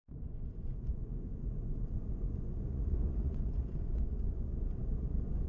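Honda N-VAN kei van driving, heard from inside the cabin: a steady low rumble of engine and road noise that cuts in suddenly a moment after the start.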